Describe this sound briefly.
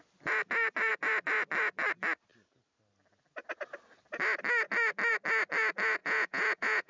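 Duck quacking.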